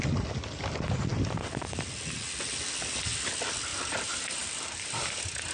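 Mountain bike rolling over a dirt and gravel trail: tyres crunching and the bike rattling over bumps. About one and a half seconds in this eases to a quieter, steady hiss with scattered ticks.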